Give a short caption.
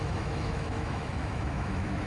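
Pickup truck towing a gooseneck stock trailer, engine running as it pulls slowly forward, with a steady low rumble.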